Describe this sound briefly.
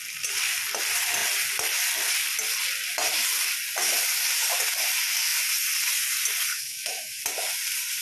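Tomato-ginger masala with ground spices sizzling in hot mustard oil in a metal kadai while a spatula stirs and scrapes it, with frequent short scrapes over a steady sizzle.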